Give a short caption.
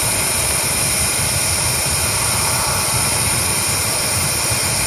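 A mantle lantern's burner hissing steadily while it burns.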